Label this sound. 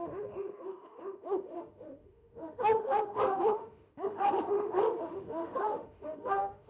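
dog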